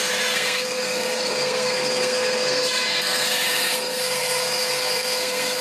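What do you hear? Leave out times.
Band saw running and cutting through a thick board along a marked line: a steady motor tone under the rasp of the blade in the wood.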